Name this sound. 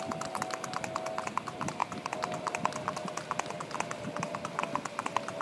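horse hooves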